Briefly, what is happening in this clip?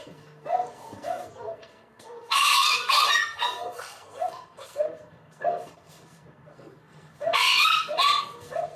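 Several dogs barking.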